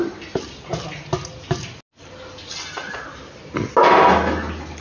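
Soaked rice splashing into a large metal pot of jaggery water as it is tipped in from a bowl: a loud pour at the start that fades, a few light clicks, then a second loud pour about four seconds in.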